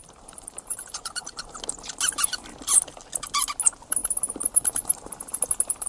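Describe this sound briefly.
Bats calling.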